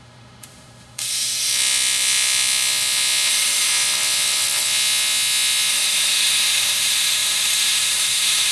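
AC TIG welding arc on a cast aluminum intake manifold giving a steady buzz. It strikes about a second in and cuts off just before the end.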